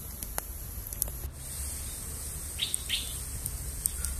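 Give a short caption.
Domestic chickens clucking in short calls now and then, over the crackle of a wood fire.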